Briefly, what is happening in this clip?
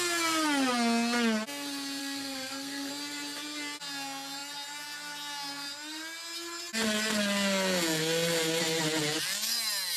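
Corded oscillating multi-tool cutting through a plywood floor: a buzzing whine whose pitch sags as the blade bites in.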